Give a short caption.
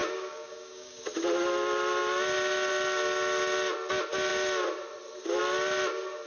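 Chime steam locomotive whistles on a steam manifold blowing a chord, sounded over and over in long blasts and quick toots, each blast sliding in pitch as its valve opens and closes, with a steady steam hiss.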